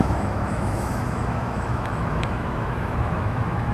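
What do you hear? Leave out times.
Steady low outdoor background rumble.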